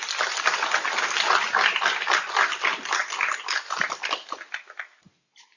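Audience applauding, a dense patter of many hands clapping that fades out about five seconds in.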